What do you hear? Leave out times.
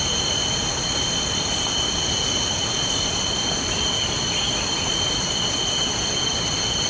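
Steady insect drone at several high pitches.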